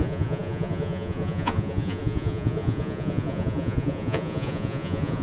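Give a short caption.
Old sedan's engine idling steadily after a restart, having been left to cool because its radiator was running hot.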